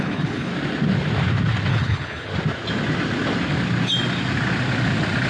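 Adventure motorcycle's engine running steadily at low speed on a dirt track, with wind noise on the microphone. A brief high chirp sounds about three and a half seconds in.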